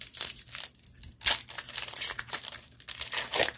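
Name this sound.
booster pack wrapper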